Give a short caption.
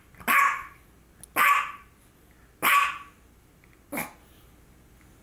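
Small white long-haired dog barking.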